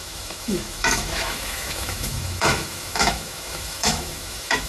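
Banana bread balls deep-frying in hot oil with a faint steady sizzle, while a metal slotted spoon clinks against the metal wok five times, the loudest about two and a half seconds in.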